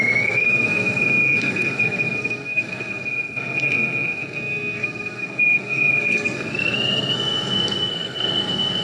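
A single high-pitched sine tone from an oscillator driving a cymatics plate. It glides up a little about half a second in, holds, then glides up again about six and a half seconds in; each pitch change is what reshapes the vibration pattern on the plate.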